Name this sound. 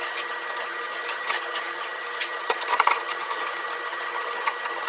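collection box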